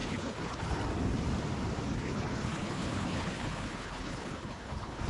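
Shallow sea surf washing in and swirling over the sand, a steady rush of water with wind rumbling on the microphone.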